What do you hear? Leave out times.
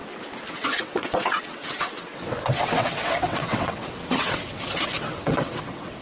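Plastic Exin Castillos toy castle base plates being handled and fitted together by hand: quiet, scattered clicks and taps in small clusters.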